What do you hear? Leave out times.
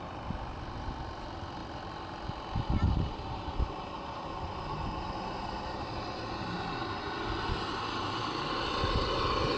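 Hand-made live-steam single-cylinder model speed boat running, a steady high buzz with many overtones whose pitch wavers as it moves.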